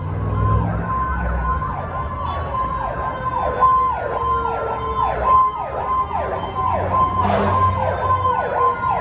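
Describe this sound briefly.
Fire engine siren sounding on an emergency response.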